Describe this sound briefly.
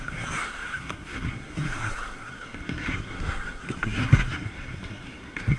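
Skis hissing and scraping over packed snow at speed, with wind rumbling on the microphone. Several thumps as the skis ride over bumps.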